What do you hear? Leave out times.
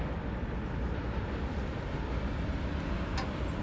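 Approaching Union Pacific diesel freight train.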